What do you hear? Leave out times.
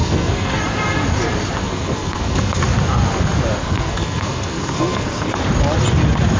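Tennis ball bouncing on a hard court before a serve.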